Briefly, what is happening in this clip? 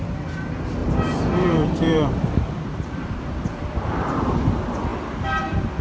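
Outdoor background of low rumble.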